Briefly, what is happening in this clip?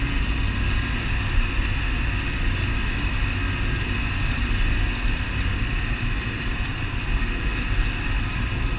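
Massey Ferguson 6480 tractor's six-cylinder diesel engine running steadily at road speed, heard inside the cab.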